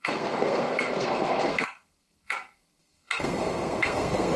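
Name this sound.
ticking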